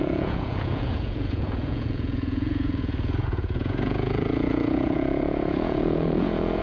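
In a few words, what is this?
motorcycle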